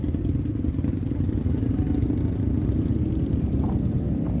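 Motorcycle engine running at low speed, heard from the rider's own bike, a steady pulsing rumble as it rolls through slow traffic.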